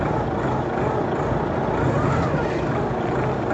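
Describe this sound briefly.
Heavy diesel engine running steadily with a low throb, from the machinery working the container load.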